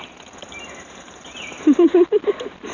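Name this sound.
insects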